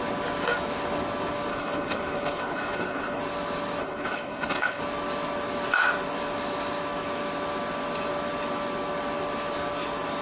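Steady machine hum with a few faint pitched tones, broken by scattered light knocks and clicks as the waxed wooden vise jaw and its wooden screw are handled; the sharpest click comes about six seconds in.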